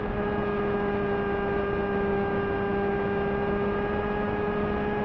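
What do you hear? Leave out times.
Multistar Elite 2204 brushless motor driving a 6x3 Gemfan pusher propeller on an FPV flying wing, running at steady cruise throttle.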